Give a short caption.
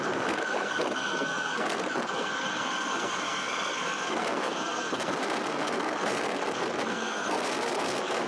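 Auto-rickshaw under way, heard from inside its open-sided cabin: the engine running steadily, mixed with wind and road noise, loud and unbroken.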